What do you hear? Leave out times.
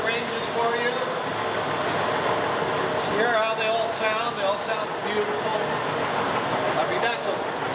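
Leblond model NI heavy-duty engine lathe running with its spindle and chuck turning at about 182 RPM: a steady drive and gearing noise, quiet for a machine of its size.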